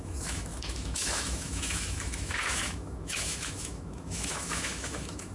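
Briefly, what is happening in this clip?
Paper pages of a handmade junk journal being turned by hand: paper rustling and swishing in irregular strokes.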